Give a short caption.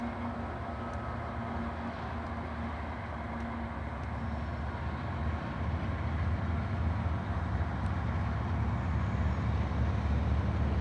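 Two CSX diesel locomotives running as they haul a coal train of hopper cars across a steel girder viaduct.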